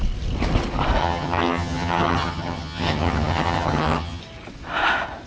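Mountain bike ride down a dirt trail: steady rumble of wind and tyres on the camera's microphone, with several short louder scuffing rushes. It cuts off suddenly near the end.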